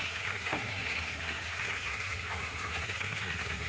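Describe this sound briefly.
Marinated chicken pieces deep-frying in hot oil in a pan, a steady sizzle and crackle.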